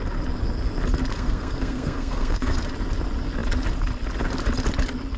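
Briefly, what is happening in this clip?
Polygon Siskiu full-suspension mountain bike ridden downhill on a dirt trail. Wind buffets the handlebar camera's microphone over tyre noise and the clatter and rattle of the bike over bumps.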